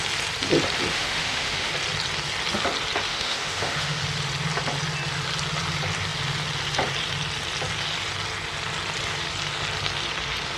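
Eggplant sabzi sizzling steadily in a pan over the flame while a spatula stirs and turns it, with a few soft scrapes and taps against the pan. The dish is fully cooked and being tossed at the end of cooking.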